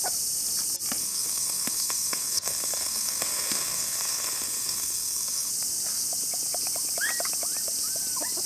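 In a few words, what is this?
animal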